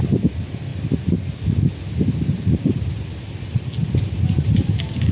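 Wind buffeting the microphone outdoors: an irregular low rumble in uneven gusts.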